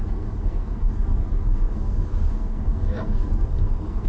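Low, steady rumble of a car's cabin heard from inside the car, with a brief voice sound about three seconds in.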